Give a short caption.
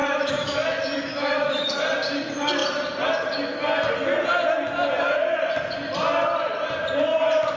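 Live basketball play in an echoing gym: a ball dribbling and bouncing on the hardwood floor in quick knocks, under steady voices and shouts from players and the crowd.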